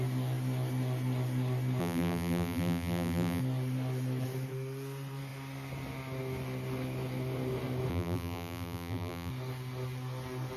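Handheld power sander running steadily, sanding down the plastic surface of a portable fuel tank; a rougher scraping texture joins about halfway through.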